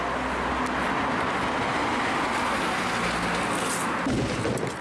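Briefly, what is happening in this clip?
Road traffic passing on a city street.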